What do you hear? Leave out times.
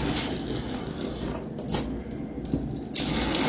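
Aluminium foil crinkling and rustling as a foil-lined cake tray is handled and turned on a countertop, with scattered clicks and knocks.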